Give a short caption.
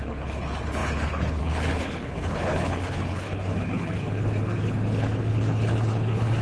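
Inside a 2007 Orion VII diesel-electric hybrid bus under way: the diesel engine's low drone climbs and holds steady.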